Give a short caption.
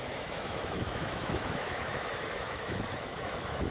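Steady rush of water pouring through a dam's open floodgates.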